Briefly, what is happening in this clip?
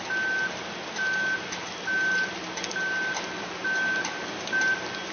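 Steady rain falling on the quay, with a vehicle's engine running.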